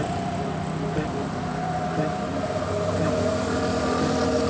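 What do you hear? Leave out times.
Road traffic with auto rickshaw engines running, a steady rumble with a faint sustained whine.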